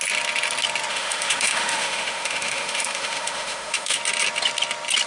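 Irregular light clicks and taps of bolts and a hex key working against a 3D-printed plastic swivel plate as it is screwed onto the back of a monitor.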